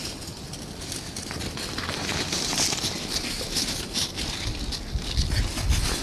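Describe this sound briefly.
Irregular crunching footsteps in snow, a crackly patter of many small steps.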